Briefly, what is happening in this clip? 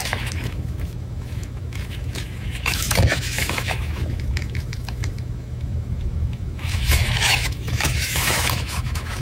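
Thick paper-and-tag pages of a handmade junk journal being turned and handled. The paper and attached ribbons and fabric scraps crinkle and rustle in about five separate bursts.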